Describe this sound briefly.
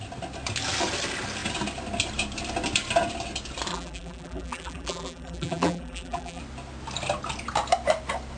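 Boiled quail eggs shaken in cold water inside a stainless steel bowl covered with a small soup bowl, clicking and rattling against the metal in bursts, with water sloshing. The shaking cracks the shells all over so they peel easily.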